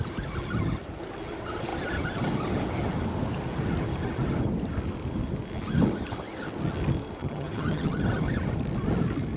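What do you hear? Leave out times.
Water lapping and splashing against a plastic kayak hull on choppy sea, with gusty wind noise on the microphone.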